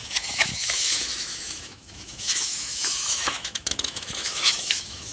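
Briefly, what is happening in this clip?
Paper pages of a paperback book being turned and flipped back and forth by hand: several short rustles and soft flaps of paper.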